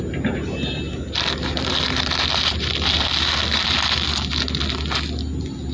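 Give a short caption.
Plastic wrappers crinkling and rustling as they are stuffed by hand into a plastic carry bag, in two spells.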